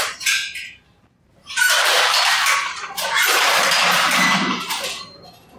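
Wooden handloom mechanism clattering as it is worked by hand: a short clatter at the start, then two longer rattling runs of about a second and a half each.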